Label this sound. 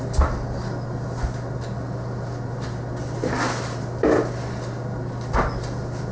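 bucket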